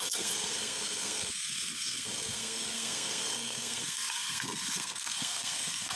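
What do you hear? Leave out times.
Steady outdoor hiss of insects, with a few light clicks and knocks as hardwood puzzle pieces and hand tools are handled on a wooden bench.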